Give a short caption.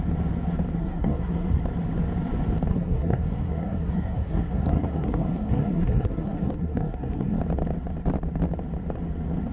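Steady wind rush and tyre-on-asphalt noise from a road bicycle riding at speed, picked up by a camera mounted on the bike.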